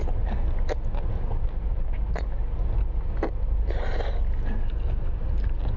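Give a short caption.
Close-miked eating of black-bean-sauce noodles (jajangmyeon): repeated wet slurps of noodle strands and mouth clicks, with a few longer, louder slurps, over a steady low rumble.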